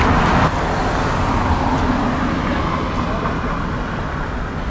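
Road traffic: a car driving past on the street, its tyre and engine noise slowly fading.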